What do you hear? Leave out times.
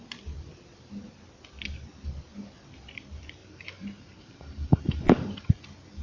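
Clear plastic packaging crinkling and tearing in irregular bouts as it is handled and opened.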